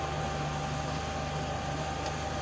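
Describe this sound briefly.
Fire engine's engine and pump running steadily: a low drone with a thin, steady whine above it, under an even hiss of the hose spraying water onto the burning car.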